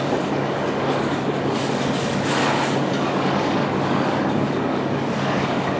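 Freight train tank cars rolling past close by: a loud, steady rumble and clatter of steel wheels on the rail as the tail end of the train goes by.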